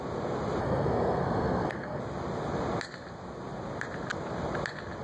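Five short, sharp clicks at uneven intervals, two of them close together, over a steady background hiss.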